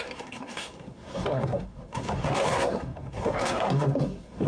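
Corrugated plastic drain hose and supply line being pushed through a drilled hole in a wooden cabinet side, scraping and rubbing against the edge of the hole in a few rough stretches, loudest from about two to three seconds in.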